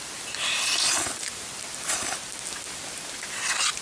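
Fork scraping and clicking against a plate while eating, with two longer scrapes, about half a second in and near the end, and scattered light clicks between them.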